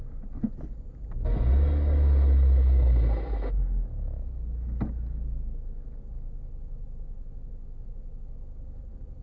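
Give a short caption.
Car engine idling, heard from inside the cabin as a steady low rumble.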